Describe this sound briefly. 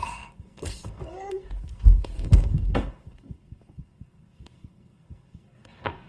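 Close rustling and body thumps picked up by a phone taped to a child's chest as he goes down onto the floor.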